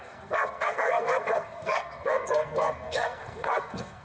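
A dog barking excitedly in a rapid run of short, high yapping barks, around three or four a second, with short pauses.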